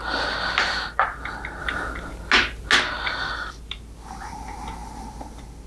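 Spatula spreading and scraping cooked rice and quinoa across a metal freeze-dryer tray: faint soft scrapes with a few sharper ticks of the spatula against the tray.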